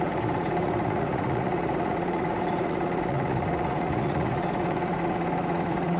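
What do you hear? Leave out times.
Super 8 film projector running: a steady mechanical whir of the motor and film transport, unchanging in pitch and level.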